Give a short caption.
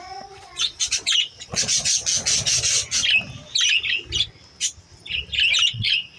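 Pet budgerigars and cockatiels chirping and chattering in short bursts.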